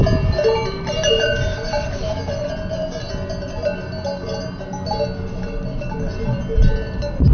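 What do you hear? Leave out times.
Cowbells on grazing alpine cattle ringing irregularly at several different pitches.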